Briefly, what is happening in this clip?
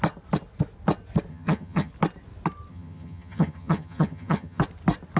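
Cleaver chopping raw pork into mince on a wooden chopping block.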